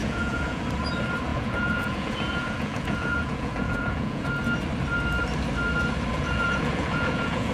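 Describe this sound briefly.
Heavy diesel engines of a Shantui bulldozer and a dump truck running.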